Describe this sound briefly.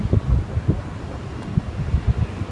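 Low, irregular rumbling and bumping noise on the microphone.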